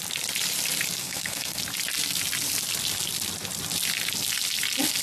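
Garden hose spray spattering on a horse's wet coat: a steady hiss of water with many fine splats, louder about two seconds in and again over the last second and a half.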